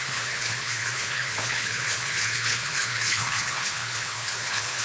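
Plaster-spraying machine running steadily: a constant low mechanical hum under an even hiss.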